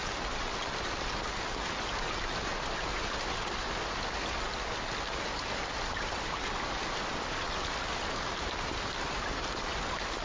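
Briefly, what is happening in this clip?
Steady rain falling onto a puddled lane, an even hiss with scattered single drops ticking through it.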